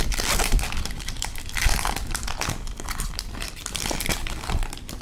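Foil wrapper of a trading card pack being torn open at its crimped seam and crinkled as the cards are slid out, crackling in several bursts.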